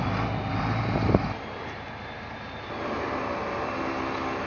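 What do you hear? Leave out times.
Loaded sand tipper truck's engine running.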